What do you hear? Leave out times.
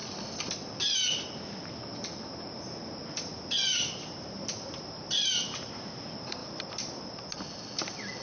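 Blue jay calling.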